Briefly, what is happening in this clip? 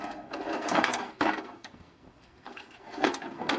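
Sheet-metal tiller transmission and frame parts being handled and worked loose: several sharp metal knocks and clanks.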